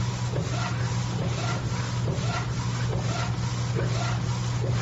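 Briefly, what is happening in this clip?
Dreamjet ARTIST phone-case vending machine's built-in flatbed inkjet printer running mid-print.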